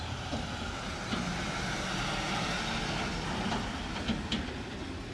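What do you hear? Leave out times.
A vehicle passing by.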